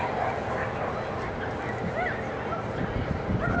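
A dog giving a few short, high yips and whines that rise and fall, over background voices, with a low rumble near the end.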